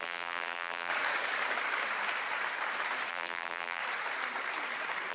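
Audience applauding steadily, easing off slightly over the second half.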